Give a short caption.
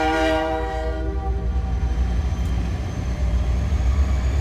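Canadian Pacific diesel freight locomotives sounding a multi-note air horn at a road crossing.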